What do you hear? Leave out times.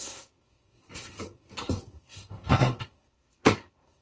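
Rustling handling noises with two sharp knocks.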